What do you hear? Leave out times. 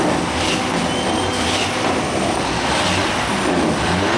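Caterpillar C15 inline-six diesel in a 2000 Western Star show truck being revved again and again, the engine note rising and falling with each blip, loud enough to throw black smoke from its stacks. Other trucks' diesels run underneath it.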